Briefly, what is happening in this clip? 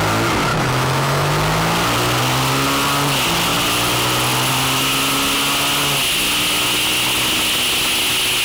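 Suzuki SV650 V-twin motorcycle riding along with heavy wind rush on a handlebar-mounted camera.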